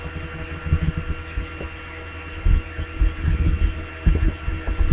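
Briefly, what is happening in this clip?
Steady electrical hum on the recording microphone, made of several steady tones at once, with irregular soft low thumps coming in clusters.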